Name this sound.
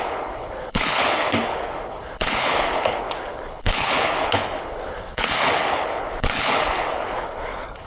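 pistol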